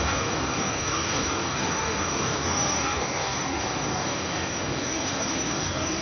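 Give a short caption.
Cleveland RTA Blue Line Breda light-rail car running along the track, heard from inside: a steady rumble of wheels on rail.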